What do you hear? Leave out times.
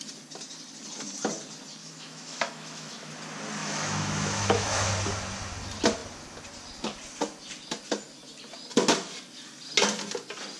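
Scattered sharp knocks and clatters, a dozen or so, as a spit-roasted whole pig is worked off its spit poles onto a metal tray.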